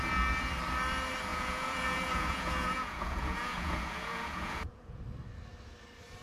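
Snowmobile engine running at speed, heard from the rider's seat, a steady engine tone over rushing wind and track noise. About four and a half seconds in it cuts off abruptly to a quieter, more distant snowmobile engine whose pitch wavers.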